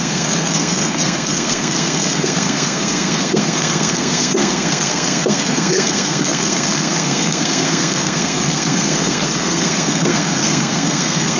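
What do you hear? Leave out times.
Pasta in a thin curry gravy simmering in a stainless steel pan, a steady soft bubbling hiss.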